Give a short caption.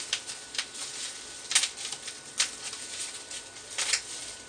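Plastic display bezel of a Toshiba Satellite C660 laptop being fitted around the screen, with irregular sharp clicks and snaps as it is pressed into place.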